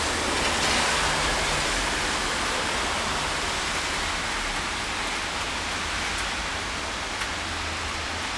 Zentrum-Süd, Leipzig, Deutschland - Karli-street in rain at night
Karli-street in rain at night from the balcony of the attic floor, cars passing by.
recorded with H2 Zoom
Sachsen, Deutschland, European Union